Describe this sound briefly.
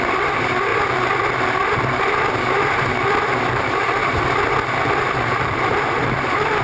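Unlimited hydroplane's gas turbine engine running steadily at racing speed, heard from on board, with wind and water spray rushing past the hull.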